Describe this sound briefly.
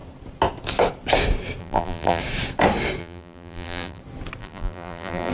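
Scattered clicks and knocks as the controls on the head of a Bridgeport milling machine are handled.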